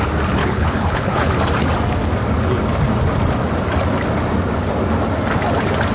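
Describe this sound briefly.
Boat outboard motor idling at the dock, a steady low hum, with a few brief knocks now and then.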